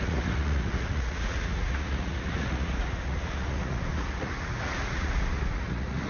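Steady rushing of a sportfishing boat's churning wake, with wind buffeting the microphone as a low rumble.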